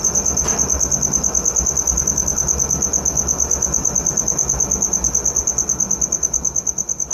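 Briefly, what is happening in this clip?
A cricket calling: a high-pitched trill of rapid, even pulses. It starts as a few broken chirps.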